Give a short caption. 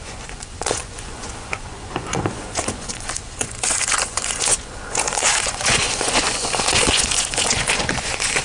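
Plastic shrink wrap being torn and crinkled off a pack of precut fabric charm squares. A few scattered faint crackles come first.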